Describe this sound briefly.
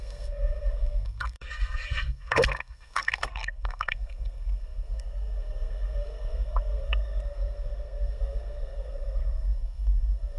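Muffled underwater sound picked up by a submerged camera: a deep steady rumble and a droning hum, with sharp knocks now and then.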